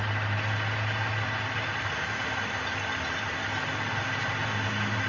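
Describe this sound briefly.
Metal lathe facing a large disc-shaped gear blank with a brazed carbide-tipped tool.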